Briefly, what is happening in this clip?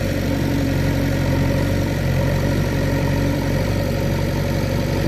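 JCB 3DX backhoe loader's diesel engine running steadily while the backhoe arm digs.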